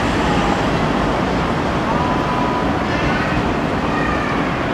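Steady rumble of passing rail and road traffic, with faint wavering whines that come and go.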